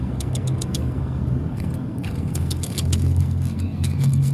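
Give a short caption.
Bursts of quick, sharp kissing clicks, made by a person calling a frightened cat, over a low, steady engine hum.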